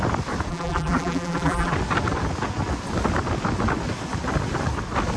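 Wind buffeting the microphone on a motorboat running at speed, over a steady low rumble of the boat going through the water, with irregular crackling gusts.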